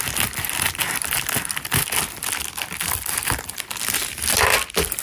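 Scissors cutting along the edge of a plastic bubble mailer, the plastic crinkling and crackling continuously, with a short louder burst of crinkling about four and a half seconds in.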